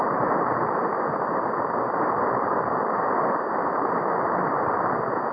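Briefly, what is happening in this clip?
A steady, even rushing noise with no tune or voice in it.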